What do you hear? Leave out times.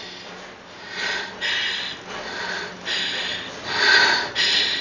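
A woman's heavy, ragged breathing.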